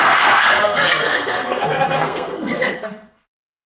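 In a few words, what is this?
laughter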